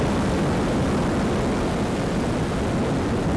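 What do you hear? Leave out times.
Loud rush of wind and propeller noise on the onboard camera of a Go Discover FPV plane in flight.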